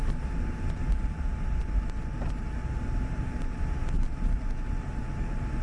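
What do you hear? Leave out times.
A convoy of cars driving on fresh asphalt: steady engine and tyre noise with a heavy low rumble.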